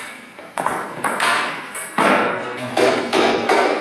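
Table tennis balls clicking sharply off bats and tables in rallies, about ten irregular hits with a short echo after each.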